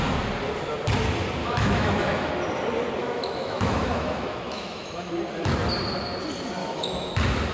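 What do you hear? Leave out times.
Basketball bouncing on a hardwood gym court during a game, sharp thuds scattered throughout, with players' voices calling out, echoing in a large sports hall.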